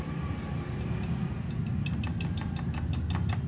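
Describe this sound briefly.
A wire whisk stirring flour and liquid into a stiff dough in a glass bowl, over a steady low rumble.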